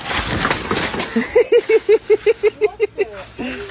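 A dog ripping down a banana plant: rustling and tearing of the fibrous stalk and leaves in the first second or so. This is followed by a quick run of short, high voice sounds, about seven a second, like a person laughing.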